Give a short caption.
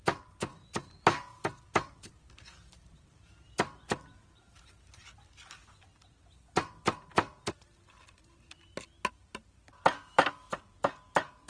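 Heavy cleaver mincing fermented fish on a round wooden chopping block.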